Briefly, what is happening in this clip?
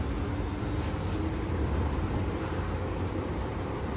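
MTR M-train electric multiple unit running at speed, heard from inside the passenger car: a steady rumble of wheels on rail and car-body noise, with no sudden changes.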